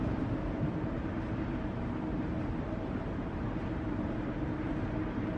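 Moving walkway running: a steady mechanical drone with a constant low hum.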